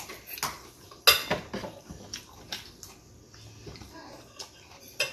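A metal fork clinking and scraping on a ceramic plate while eating: a few short sharp clicks, the loudest about a second in.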